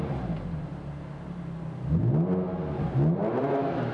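BMW Z4 engine breathing through a TRR full aftermarket exhaust with headers, free-revved in park. Its note falls away from a rev early on, then the throttle is blipped up twice in quick succession, and it climbs again near the end to about 5,500 rpm.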